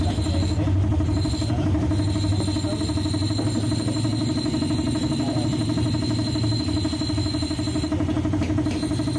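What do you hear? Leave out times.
A motor running steadily: a low rumble under a constant pitched drone.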